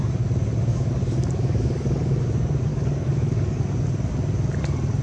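A steady low motor rumble, like an engine idling, with a thin steady high whine above it and a few faint clicks near the end.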